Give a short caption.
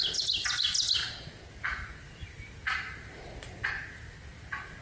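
Wild turkey hen calling angrily.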